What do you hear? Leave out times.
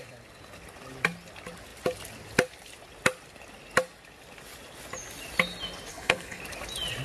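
Chopping.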